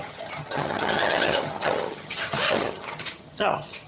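Electric projection screen rolling up into its housing, its motor whirring steadily for about two seconds.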